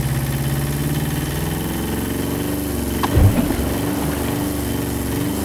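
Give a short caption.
Truck engine idling steadily.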